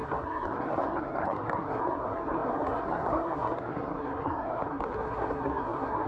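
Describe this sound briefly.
E-bike rolling along a gravel and dirt trail: a steady noise of the tyres on the gravel.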